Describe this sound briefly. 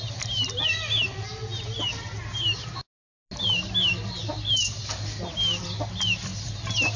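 Chickens.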